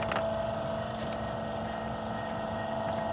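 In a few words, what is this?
machine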